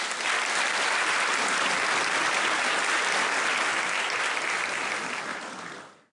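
Applause, a steady clapping that fades slightly and then cuts off abruptly about five and a half seconds in.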